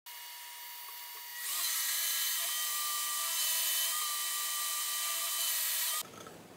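Benchtop drill press running, its twist bit boring into a wooden board: a steady whine that comes up about one and a half seconds in and stops a little after six seconds.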